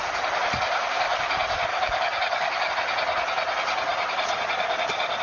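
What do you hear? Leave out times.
O gauge model steam locomotive and coaches running along garden track: a steady high whine with rapid clicking from wheels over the rails.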